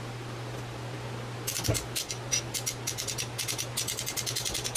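Metal spoon rubbing against a stainless fine-mesh sieve as it pushes powdered sweetener through: a fast run of short scratchy clicks, about seven a second, starting about one and a half seconds in.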